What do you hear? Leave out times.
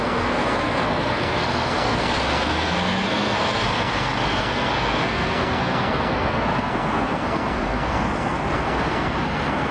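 Road traffic passing steadily through a roundabout.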